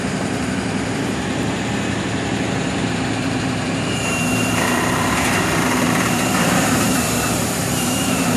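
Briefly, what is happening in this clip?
Rollback tow truck's engine running while its hydraulics tilt the flatbed, with a steady whine that comes in and out as the control levers are worked.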